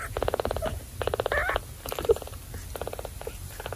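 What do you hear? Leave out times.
Mother cat purring close up against her nursing kittens.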